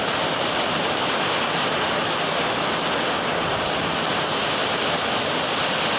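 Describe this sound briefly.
Heavy typhoon rain and strong wind.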